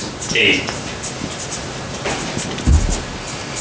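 Felt-tip marker writing on flip-chart paper: faint short scratching strokes as a word is finished. A brief faint voice sounds about half a second in, and a low thump near three seconds.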